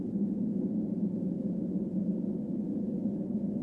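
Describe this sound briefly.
Steady low drone with a faint held tone running through it, with no distinct knocks or other events.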